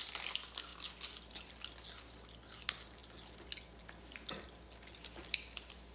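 Crunching and chewing of a crisp roasted-seaweed snack: scattered small crackly clicks, thickest in the first second and then sparse.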